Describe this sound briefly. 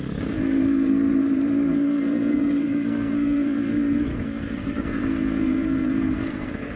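A vehicle engine running at high revs.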